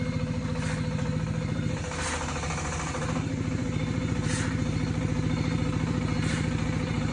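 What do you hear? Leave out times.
Diesel engine of a block-making machine running steadily, slowly growing louder.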